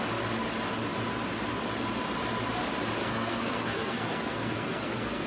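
New York City subway train running: a steady rushing noise with a constant low hum, and a faint high tone that fades out in the first half.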